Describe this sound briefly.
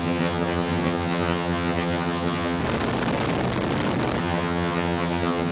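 Wind rushing over a handheld phone's microphone on a moving Harley-Davidson Heritage Softail, with the V-twin engine's steady drone underneath.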